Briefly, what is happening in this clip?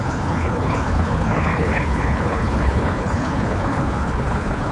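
Waterfowl calling.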